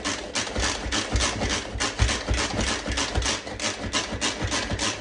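Pampered Chef manual food processor worked fast by hand, its blades chopping quartered onion: a rapid, even clatter of strokes, about five a second.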